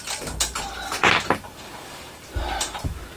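A few sharp metallic clicks and clinks from handling the bike trailer's metal frame and small wheel-retaining clips, the loudest about a second in, with a couple of faint knocks near the end.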